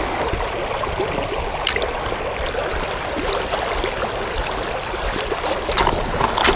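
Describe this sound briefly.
Shallow rocky river riffle running over stones, a steady burbling rush of water.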